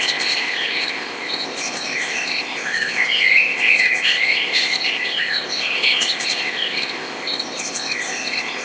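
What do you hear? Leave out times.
Small birds chirping over a steady insect trill like crickets.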